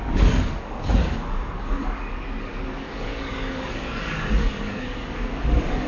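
Hong Kong double-decker tram running along its street tracks, with three heavy knocks in the first second and a half, then a steady rumble of the car and the surrounding traffic that grows a little louder near the end.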